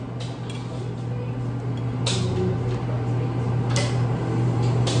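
Corn husk crackling faintly as it is peeled off a steamed tamale, with a few light clicks and knocks against a plate.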